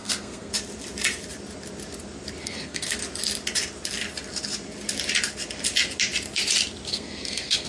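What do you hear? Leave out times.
Scissors snipping through a plastic ping pong ball along its seam.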